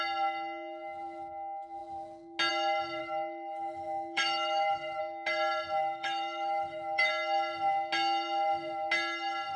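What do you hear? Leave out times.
The smallest of three bronze church bells, cast by the De Poli foundry, swinging electrically in the Friulian full-swing style and rung alone.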